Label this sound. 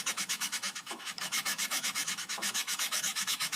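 coloured pencil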